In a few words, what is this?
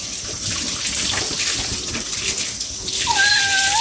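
animal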